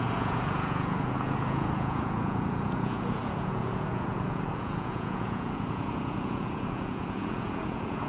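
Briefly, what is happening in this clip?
Yamaha Sniper 155's single-cylinder engine running at low speed in city traffic, heard from the bike itself with the noise of surrounding traffic.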